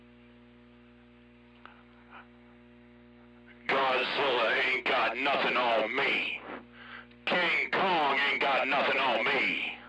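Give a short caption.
CB radio receiver audio: a steady hum and hiss fades in.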